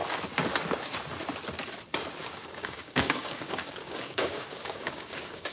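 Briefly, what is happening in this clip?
Paper rustling and crinkling as hands dig through a fabric bin packed with tissue paper and folded paper slips, irregular, with a couple of short pauses.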